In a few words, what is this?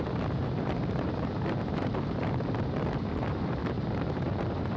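wind noise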